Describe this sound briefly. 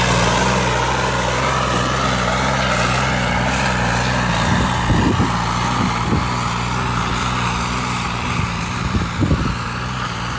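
Modified tractor's diesel engine running hard while it drags a disc harrow through dry soil.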